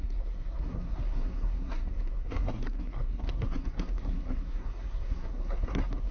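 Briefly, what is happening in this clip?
Wind buffeting the microphone of a camera on a moving mountain bike, a steady low rumble, with frequent sharp clicks and knocks as the bike rattles over the bumpy trail.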